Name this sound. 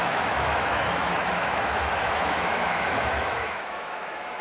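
crowd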